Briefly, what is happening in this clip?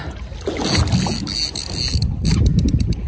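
Water sloshing and slapping against the side of a plate aluminium boat's hull, in uneven surges.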